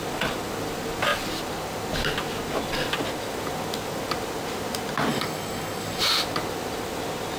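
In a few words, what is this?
clicks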